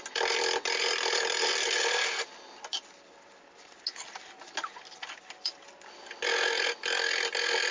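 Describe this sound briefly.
Bowl gouge cutting a spinning, still-wet spalted sugar maple bowl blank on a wood lathe: a rough shaving noise.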